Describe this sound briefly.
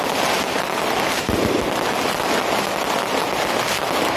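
Fireworks going off without a break: a dense, steady crackling with aerial shells bursting overhead and several louder bangs.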